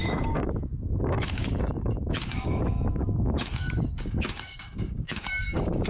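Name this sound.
gunshot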